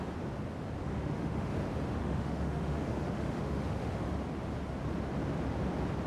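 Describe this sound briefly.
Stormy sea: heavy waves breaking with wind blowing over them, a dense, steady rush of noise.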